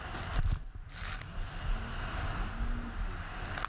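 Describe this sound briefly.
Personal watercraft engine running hard, its pitch rising and falling as the craft rides over waves, under heavy wind and spray noise on the helmet-mounted camera.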